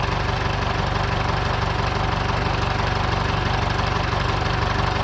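An engine idling steadily with an even, rapid beat.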